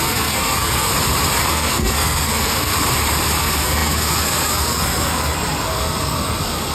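Fountain jets splashing into the basin, a steady rushing of water that eases a little about five and a half seconds in. A single low thump about two seconds in.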